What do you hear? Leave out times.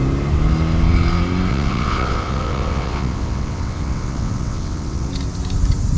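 Road traffic: a steady low rumble.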